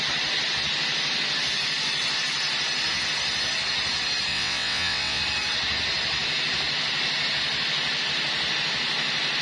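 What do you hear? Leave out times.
Bandsaw mill running steadily, its band blade sawing lengthwise through a log.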